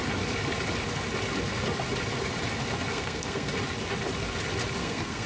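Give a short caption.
Hail and rain coming down hard: a dense, steady patter of many small ice ticks, with a faint steady hum under it.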